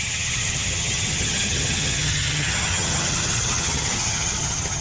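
A motor vehicle's engine running and passing close by, growing louder to a peak about three seconds in and then easing off, its engine note shifting about halfway through.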